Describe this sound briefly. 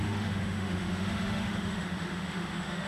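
Walkera QR X350 quadcopter's motors and propellers buzzing loudly right at the onboard camera.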